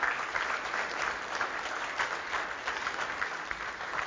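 Audience applauding with many hands clapping.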